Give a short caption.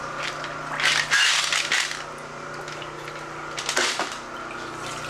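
Floodwater sloshing and splashing as someone wades through a flooded house.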